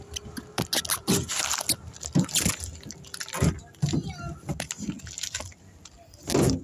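Handling noise from a phone carried while walking: irregular scuffs and clicks, with a louder rustle near the end.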